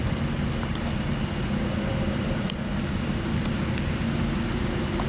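Steady low rumble of highway traffic, with a handful of sharp ticks of raindrops, the loudest about halfway through.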